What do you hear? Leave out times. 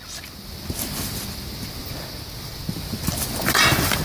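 Practice swords clacking in full-contact sparring.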